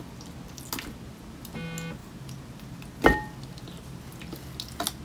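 Table sounds during an eating pause: a few light clicks, a short pitched tone about two seconds in, and one sharp clink with a brief ring a little after three seconds, like a hard utensil or shell striking a dish.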